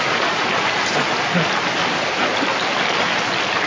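Steady rain falling, an even hiss at a constant level with faint scattered taps of drops.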